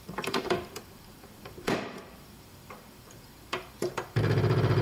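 Clicks and knocks from handling a Bosch pod coffee machine and mug, with one sharp snap about two seconds in. Its start button is pressed near the end, and the machine's pump starts with a loud, rapidly pulsing buzz as it begins brewing.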